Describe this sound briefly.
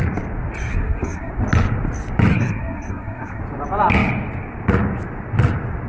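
A basketball bouncing on a paved outdoor court during a pickup game: irregular sharp dribbles and bounces, with players' voices calling out now and then.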